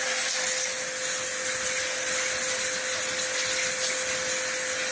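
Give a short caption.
APR high-pressure washer (jet cleaner) running and spraying a jet of water, a steady hiss with a steady whine from the pump motor beneath it.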